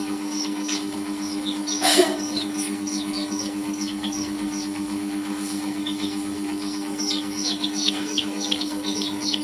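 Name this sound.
chick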